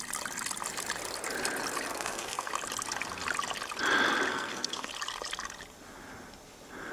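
Small mountain spring trickling steadily, a light running-water sound that cuts off about six seconds in, leaving a much quieter background.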